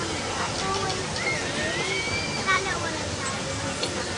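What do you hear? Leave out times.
Steam traction engines hissing steam, with people talking nearby.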